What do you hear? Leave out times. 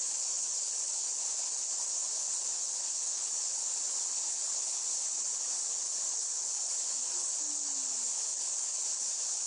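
Shallow stream flowing over rocks: a steady, unbroken hiss of running water.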